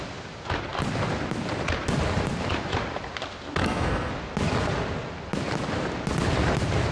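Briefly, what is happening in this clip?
Aerial fireworks shells bursting in quick succession, a dense run of sharp bangs and pops overhead.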